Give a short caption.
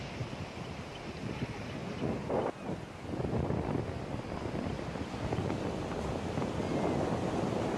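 Surf washing up a beach: a steady rush of breaking waves and foam.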